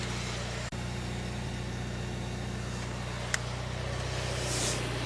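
A steady low mechanical hum from a running machine, with a single light click about three and a half seconds in and a short hiss near the end.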